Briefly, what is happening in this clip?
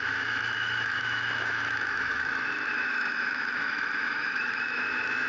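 Motorcycle engine running under way, heard from on board the bike.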